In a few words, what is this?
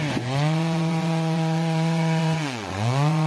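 chainsaw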